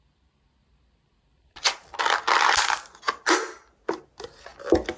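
Crinkling and sharp plastic clicks as a two-compartment Biyott yogurt cup is opened and snapped, its topping side folded over to tip the crunchballs into the yogurt. The sounds start about two seconds in.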